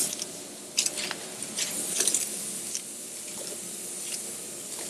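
Shop towel wet with wax and grease remover wiping down a painted car body panel: a run of quick swishing strokes of cloth on the paint, over a steady low hum.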